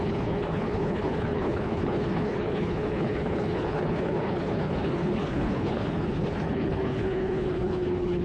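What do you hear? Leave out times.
Motorcycle engine running at a fairly steady pitch that drifts slowly up and down, over a loud constant noise.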